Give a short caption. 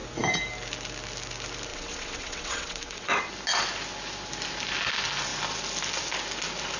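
Rice sizzling faintly in a hot cast iron pot.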